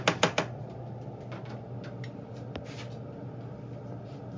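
A plastic spatula tapped quickly several times against the rim of a nonstick frying pan in the first half-second, then a few lighter knocks, over a steady low hum.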